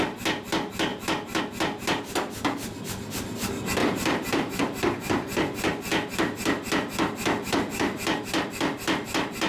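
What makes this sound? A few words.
power hammer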